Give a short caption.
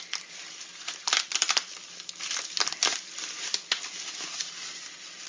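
Plastic bubble wrap being pulled off a packed item and crumpled by hand: an irregular run of sharp crinkling crackles.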